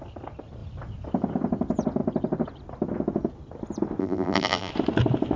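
Distant automatic gunfire: about four sustained bursts of rapid shots, roughly a dozen a second, the loudest and sharpest just before four and a half seconds in. Two short bird chirps sound between the bursts.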